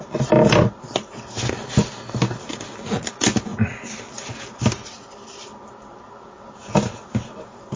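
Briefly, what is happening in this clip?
Intermittent handling noises close to the microphone: clicks, scrapes and rustles of cutlery, dishes and packaging being moved around.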